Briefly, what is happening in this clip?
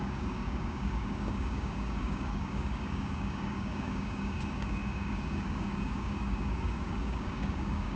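Boeing 757-200 airliner cabin noise: a steady rumble of engines and airflow with a constant low hum.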